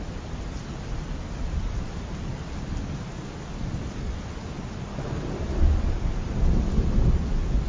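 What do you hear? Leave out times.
Steady rain with rolls of thunder.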